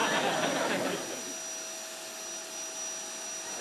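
Vacuum cleaner running. About a second in it drops quieter, leaving a steady hum with a single pitch, and it gets louder again near the end.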